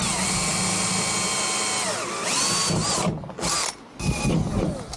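Cordless drill with a 3 mm bit running under load: a steady motor whine that winds down about two seconds in, starts again briefly, then a few short trigger bursts near the end.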